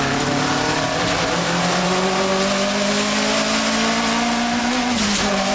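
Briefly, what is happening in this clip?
Alfa Romeo 1750 GTV's twin-cam four-cylinder engine at racing speed, heard from inside the cabin, revving up and down with the gear changes.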